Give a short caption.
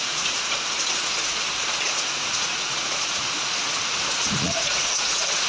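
Heavy rain pouring onto trees and a nearby surface: a steady hiss with scattered sharp drop taps.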